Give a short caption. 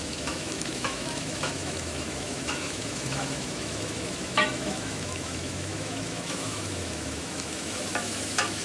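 Chicken frying on a large flat steel tawa griddle, with a metal spatula scraping and clicking against the griddle.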